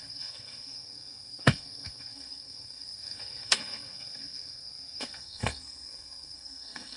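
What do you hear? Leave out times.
Steady high-pitched insect chorus with a rapid pulsing trill.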